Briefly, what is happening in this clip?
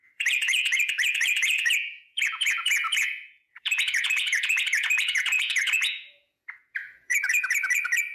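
Yellow-vented bulbul singing.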